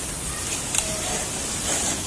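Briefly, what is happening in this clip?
Rustling and a few short crackles of a large banana leaf being pulled down and cut off the plant, over a steady outdoor hiss.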